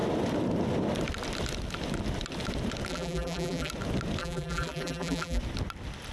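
Downburst thunderstorm: wind-driven raindrops strike window glass as sharp, irregular ticks over a steady rain hiss. A low rush of wind is loudest at first and drops away about a second in.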